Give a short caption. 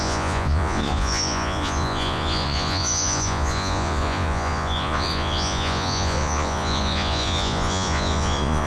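Small birds chirping over and over against a faint, steady low outdoor rumble, with a few soft clicks now and then.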